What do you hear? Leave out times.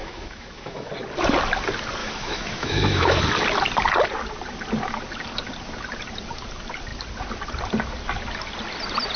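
Canoe paddle strokes and splashing, dripping water as a canoe is paddled along a creek; the background changes abruptly several times.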